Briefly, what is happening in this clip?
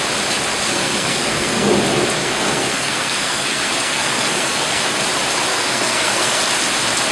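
Heavy rain pouring down steadily in a severe thunderstorm.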